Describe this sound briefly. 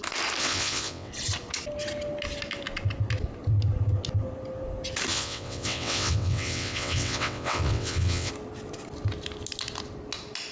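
Unboxing handling noise: cardboard and plastic packaging rustling and tearing, with sharp irregular taps and clicks as a phone charger, case and other accessories are picked up and set down on a hard stone tabletop.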